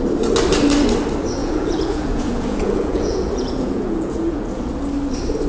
there's a chapel in the cave...ambience with pigeons
Kissamos, Greece, May 2019